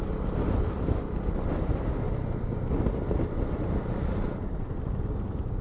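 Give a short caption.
Motorcycle riding along at a steady pace, its engine running under a continuous rush of wind noise.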